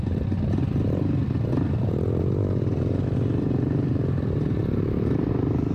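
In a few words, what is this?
mini bike engine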